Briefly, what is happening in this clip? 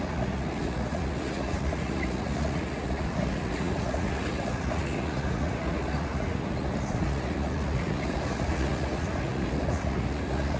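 Intermodal container freight train passing below.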